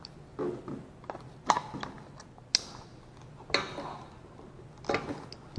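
Scattered sharp clicks and small knocks, about one a second, of slip-joint pliers and hands working a stuck rubber fuel line off a small engine's fuel tank.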